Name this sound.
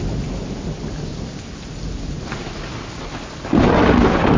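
thunder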